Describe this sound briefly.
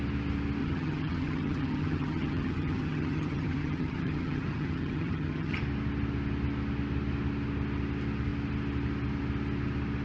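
Heavy engine running steadily at one constant speed, a low, even hum with no revving or load changes.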